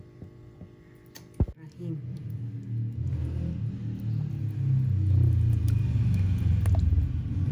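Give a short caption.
A faint steady hum.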